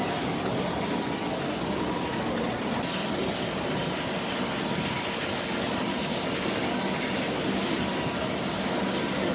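Steel roller coaster machinery running: a steady mechanical rumble and rattle from the lift chain and track, which gets brighter about two and a half seconds in.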